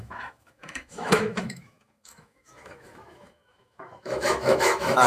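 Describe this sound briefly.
A wooden harmonium being handled, with wood rubbing and knocking in short bursts as its bellows and fittings are worked.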